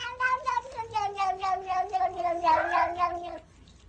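Tabby cat giving one long, drawn-out yowling meow of about three and a half seconds. Its pitch sags slowly and wobbles rapidly throughout, and the call cuts off sharply near the end.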